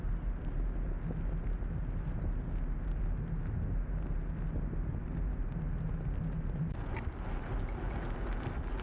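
Wind buffeting the microphone of a camera riding low on a moving blokart, over the rumble of its small tyres rolling on asphalt. The noise turns hissier for a couple of seconds near the end.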